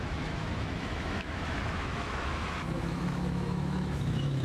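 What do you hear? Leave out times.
Road traffic close by: motor vehicles running past with engine and tyre noise over a steady rumble.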